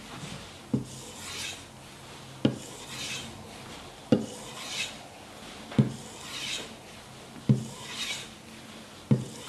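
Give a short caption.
Kitchen knife being stroked along a leather strop loaded with green polishing compound, the final honing stage of sharpening. Each pass is a soft rasp.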